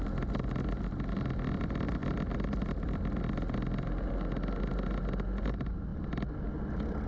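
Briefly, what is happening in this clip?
Racing go-kart engines running hard at race pace, a steady loud engine note from the camera's own kart and the kart close ahead.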